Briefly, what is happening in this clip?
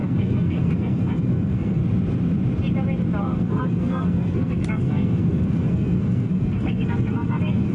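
Steady cabin noise inside a Boeing 737-800 descending on approach: a constant low rush of airflow and hum from the CFM56 turbofan engines.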